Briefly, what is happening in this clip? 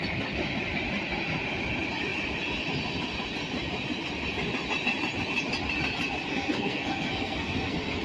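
Freight cars of a mixed train (tank cars, refrigerated boxcars and autoracks) rolling past steadily, their steel wheels clicking over rail joints above a continuous rumble.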